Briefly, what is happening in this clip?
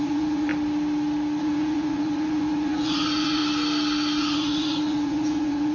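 CNC wood router's spindle running with a steady high whine while it routes door-panel profiles into an MDF sheet, its dust extraction running underneath.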